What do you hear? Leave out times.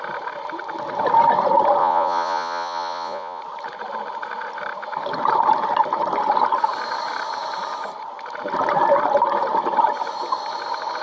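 Scuba diver breathing through a regulator.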